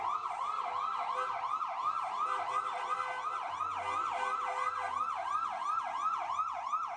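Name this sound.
siren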